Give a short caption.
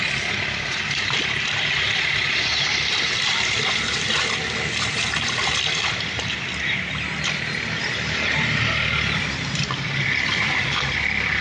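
Spade scraping and splashing in wet mud, with water running through a cut in a mud field bund, over a steady low hum.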